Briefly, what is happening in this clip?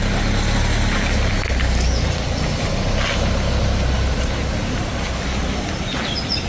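Outdoor walking ambience.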